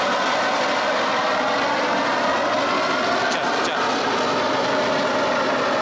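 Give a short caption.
International heavy truck's diesel engine pulling a 45-tonne excavator up a steep grade under full load, with a loud, steady jet-like whine whose pitch sweeps down and back up as the truck passes close by.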